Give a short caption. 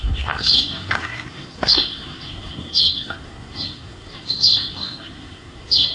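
A small songbird chirping.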